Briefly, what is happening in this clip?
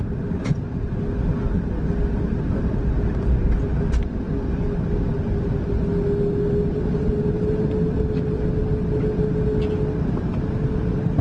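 Airbus A380 taxiing, heard from inside the cabin: its Rolls-Royce Trent 900 engines running at low taxi thrust as a steady rumble with a steady whine through it, plus a few faint clicks and rattles.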